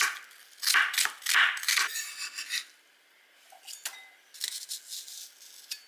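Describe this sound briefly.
Chef's knife cutting a Korean radish on a cutting board.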